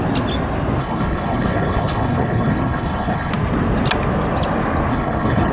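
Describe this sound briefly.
Outdoor ambience.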